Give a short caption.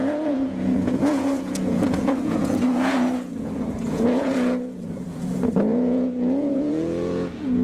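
Off-road rally car engine revving hard, its pitch climbing and falling back repeatedly with throttle and gear changes.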